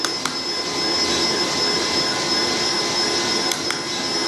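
Steady whine of a battery-powered EL wire inverter: several high, even tones over a hiss, showing the wire is switched on and lit. A few light clicks of plastic model parts being handled.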